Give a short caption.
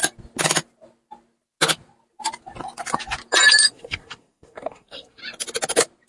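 Wire-feed welder tack- and stitch-welding on the rear frame of a Yamaha DT125.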